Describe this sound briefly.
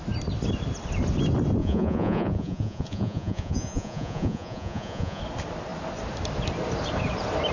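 Wind buffeting the camera microphone outdoors, a loud low rumbling noise that swells and dips unevenly throughout.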